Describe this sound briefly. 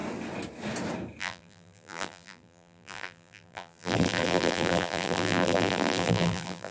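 Rustling and crinkling of plastic bags and a tarp being handled, in two long stretches, with a few short knocks between.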